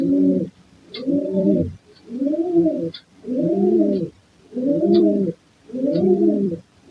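A pigeon cooing over and over, a low arched coo about once a second in an even rhythm.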